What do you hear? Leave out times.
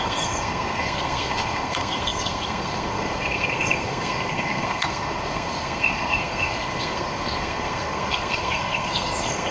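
Small birds chirping and giving short buzzy trills on and off, faint over a steady background hiss.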